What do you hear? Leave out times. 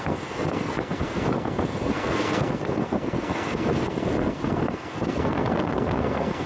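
Wind buffeting the microphone at the open window of a moving train, over the steady running noise of the train with many short rattles and clicks.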